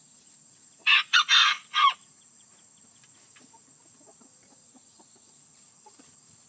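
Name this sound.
rooster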